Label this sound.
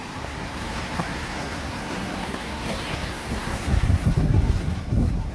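car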